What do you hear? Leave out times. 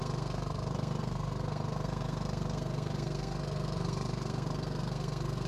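Outrigger bangka's inboard engine running steadily while the boat cruises across open water.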